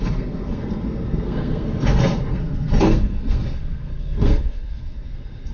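City street traffic: a steady low rumble with several louder swells of passing noise, the loudest about two and a half seconds in.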